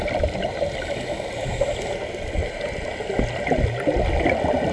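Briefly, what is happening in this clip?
Air bubbling and gurgling underwater as it vents from hose-fed sea-walking helmets, recorded by a camera underwater. The bubbling comes in irregular surges.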